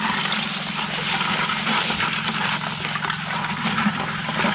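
Footsteps and rustling as a person walks through dry grass and brush, over a steady low drone.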